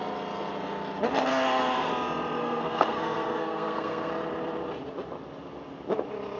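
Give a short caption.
Dallara GP3 race cars' V6 engines running at racing speed.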